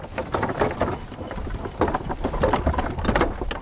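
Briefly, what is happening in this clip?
Bullock cart on the move: the bullocks' hoof steps and the cart's wheels and frame knocking and rattling, heard as a continuous, irregular clatter of clicks and knocks.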